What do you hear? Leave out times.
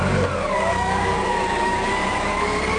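Propane forklift running as it drives up to a pallet and slides its forks under it: a steady whine that rises and falls slightly in pitch over a low engine rumble.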